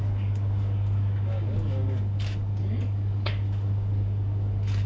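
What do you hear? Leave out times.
A loud, steady low hum, with faint voices and a few short clicks over it.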